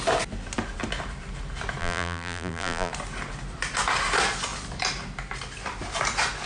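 Small cardboard box being handled and opened: scattered scrapes, taps and rustles of card as it is lifted out of an advent-calendar compartment and its end flap is pulled open.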